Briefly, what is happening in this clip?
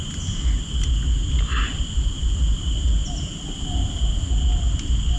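Insects chirring steadily and high-pitched, over a low, gusting wind rumble on the microphone.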